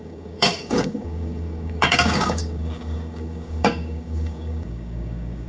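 Chopped vegetables tipped from ceramic bowls into a stainless steel pot: a few sharp clinks of the bowls against the pot, with a short clatter about two seconds in.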